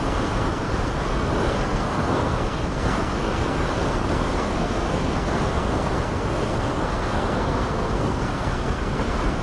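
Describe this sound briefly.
Motorcycles running at highway speed, heard from a moving bike: a steady, dense rush of wind, engine and road noise with no breaks or changes.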